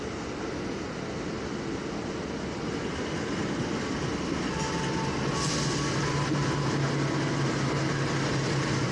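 Diesel locomotive of the Argo Bromo Anggrek express passing through the station without stopping. Its engine drone grows steadily louder as it draws near, with a brief hiss about halfway through.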